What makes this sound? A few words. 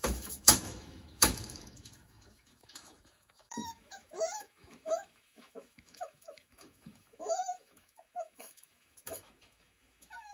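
puppy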